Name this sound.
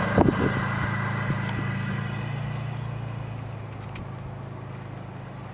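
car engine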